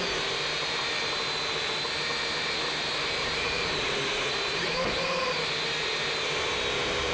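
Small toy quadcopter's electric motors and propellers whining steadily in flight, with the pitch shifting briefly about five seconds in as it manoeuvres.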